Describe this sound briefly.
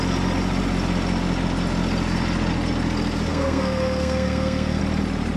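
Compact loader tractor's engine running steadily, heard from the driver's seat.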